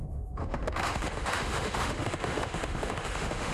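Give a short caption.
A horse galloping.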